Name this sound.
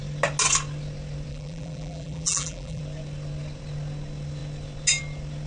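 dishes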